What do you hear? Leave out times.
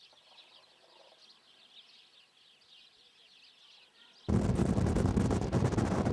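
Many small birds chirping faintly in an open field.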